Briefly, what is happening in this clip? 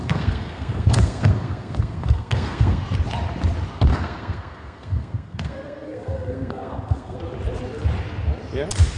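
Irregular sharp thuds and slaps echoing around a large sports hall, from feet stamping and stepping on the wooden floor during kung fu sparring.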